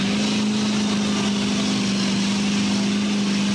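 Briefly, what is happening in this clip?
Mud truck engines running hard at high revs through a mud pit.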